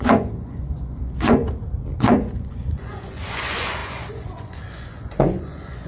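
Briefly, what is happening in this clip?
Chef's knife chopping green onions on a plastic cutting board.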